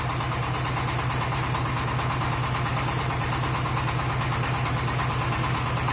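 Portable double-cylinder hydraulic water-well drill rig running steadily under power as the drill rod turns and feeds down into the hole with flushing water.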